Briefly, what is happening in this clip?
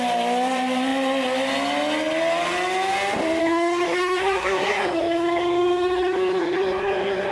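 BMW S1000RR sportbike's inline-four held at high revs on the line, dipping as it launches.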